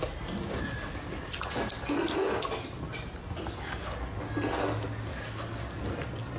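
Close-up wet mouth sounds of a person eating hot beef rice-noodle soup: chewing a mouthful of greens and sucking in noodles, with small scattered clicks and a couple of louder wet slurps.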